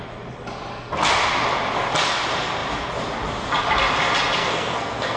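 Ice hockey play in front of the net: sharp knocks of sticks and puck on the ice, the loudest about half a second in, with skates scraping, all echoing in the rink.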